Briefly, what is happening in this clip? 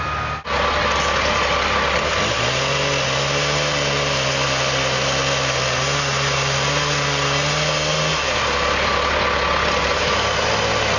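Engines running steadily.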